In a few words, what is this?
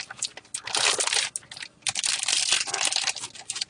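card pack wrapper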